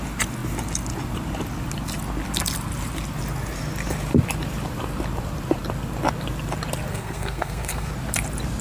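Close-up eating sounds: biting and chewing food, with small crisp clicks and mouth noises. There is one short thump about four seconds in.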